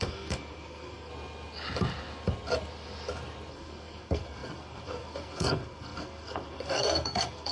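A scraper scratching and tapping in a resin printer's vat as cured resin pieces are worked loose and lifted off the bottom: irregular clicks and short scrapes, busier near the end.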